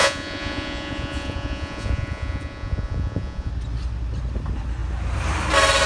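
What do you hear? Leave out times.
Bus engine running steadily.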